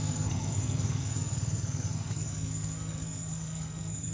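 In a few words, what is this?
engine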